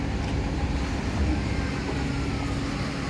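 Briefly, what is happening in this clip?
Steady low mechanical hum over a low rumble.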